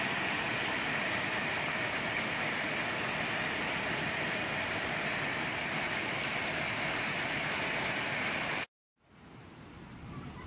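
Heavy rain mixed with hail pouring down, a dense steady hiss. About eight and a half seconds in it cuts out for an instant and comes back quieter.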